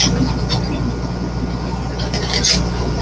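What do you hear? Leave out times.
Thin clear plastic takeout containers being handled and pulled apart, giving a few short crackles and clicks of the plastic.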